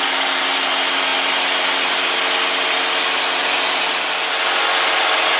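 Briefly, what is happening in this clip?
Aviat Husky tow plane's piston engine and propeller at climb power, towing a glider, heard from inside the cockpit. It is a steady drone with a low hum under heavy wind hiss.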